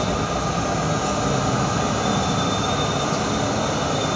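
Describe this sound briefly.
R32 subway car running out of the station into the tunnel: a steady loud rumble of wheels on rail.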